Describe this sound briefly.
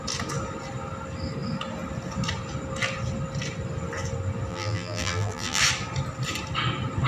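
Irregular metallic knocks and clanks of steel bars and frame pieces being handled on a concrete floor.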